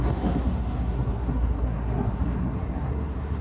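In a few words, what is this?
train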